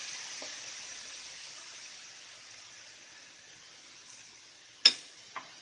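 Wine and water sizzling and bubbling in a frying pan of hot oil with fried garlic and flour for a green sauce, the hiss slowly dying down. About four and a half seconds in comes a sharp knock, then a few light taps.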